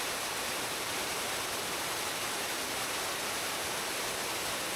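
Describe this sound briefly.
Shallow mountain stream running over rock close by: a steady, even rush of water.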